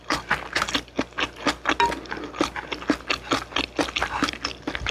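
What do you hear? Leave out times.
Close-miked chewing and crunching of spicy jjolmyeon: chewy noodles with raw shredded carrot, cucumber and cabbage, with dense irregular wet clicks throughout.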